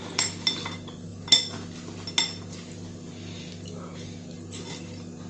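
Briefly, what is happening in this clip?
A metal fork clinking and scraping against a ceramic bowl of french fries while eating, in scattered single clinks.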